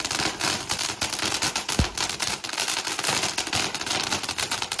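Firecracker going off as a rapid, continuous crackle of sharp pops, with one louder bang about two seconds in.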